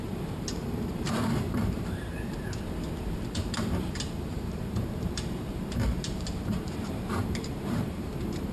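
Irregular light metallic clicks and taps as steel automatic-transmission parts and a pick tool are worked by hand to seat them on a drum and shaft. The loudest click comes about a second in, and a few fainter ones are scattered after it.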